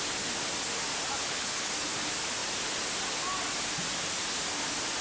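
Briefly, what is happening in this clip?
Heavy rain falling: a loud, steady hiss throughout, with faint voices now and then.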